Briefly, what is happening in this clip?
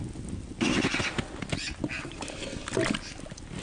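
A beef shin bone being lowered into a large metal pot of water.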